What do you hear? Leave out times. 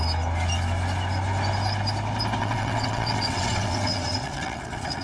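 Heavy diesel earthmoving machine working hard.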